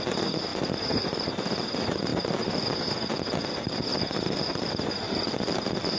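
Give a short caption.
Heavy rain pattering densely and without a break on a tent's tarp fly, heard from inside the tent, with a steady high-pitched trill running underneath.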